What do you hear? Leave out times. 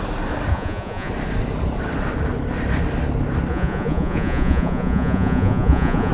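Motor vehicles running through floodwater on a road, with water splashing and wind on the microphone.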